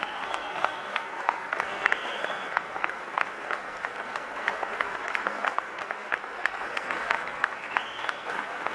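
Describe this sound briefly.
Audience applauding steadily for the standing seniors.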